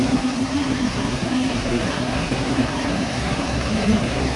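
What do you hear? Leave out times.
Steady low machine hum with a faint even hiss, the room tone of a small room; no handling sounds stand out.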